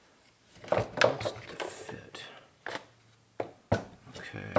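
A man muttering under his breath, with clicks and knocks from a plastic top handle being forced onto a Stihl 180C chainsaw's housing; there is a sharp knock about three and a half seconds in.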